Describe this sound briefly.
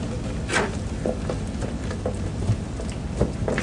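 Soft drink poured from a plastic bottle into a plastic cup.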